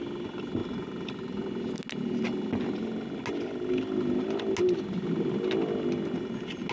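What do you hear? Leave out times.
Foam liner pads being pulled out of a motorcycle helmet: soft rustling of fabric and foam, broken by about ten short, sharp clicks and snaps as the pads' fastenings come loose.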